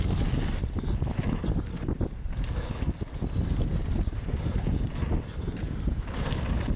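Wind buffeting a GoPro's microphone on a mountain bike riding fast down a dirt trail, a heavy steady rumble, with the tyres crunching over gravel and frequent short knocks and rattles from the bike on the rough ground.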